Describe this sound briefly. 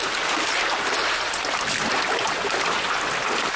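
Choppy lake water lapping and splashing, with many small irregular splashes over a steady hiss.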